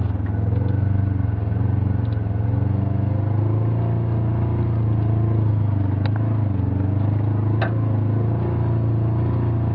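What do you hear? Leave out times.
Off-road vehicle's engine running steadily at low speed over a sandy, rocky dirt track, heard from inside the cab.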